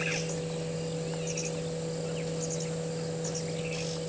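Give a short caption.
Bird calls.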